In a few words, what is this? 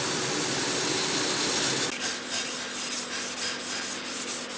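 grinding wheel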